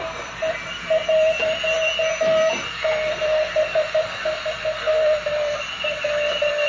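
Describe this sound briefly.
Morse code on a replica WW2 Paraset spy radio: a single mid-pitched tone keyed on and off in dots and dashes over a steady hiss of band noise.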